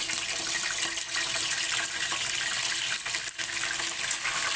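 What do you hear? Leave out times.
Marinated split milkfish frying in hot oil.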